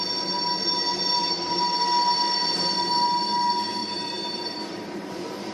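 Tank cars of an oil train rolling past, the wheels rumbling on the rails with a steady high-pitched wheel squeal that fades out about five seconds in.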